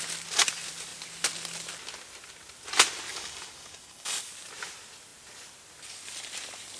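Footsteps in rubber boots through dry grass and cut leaves: soft rustling with a few irregular sharp crackles and snaps.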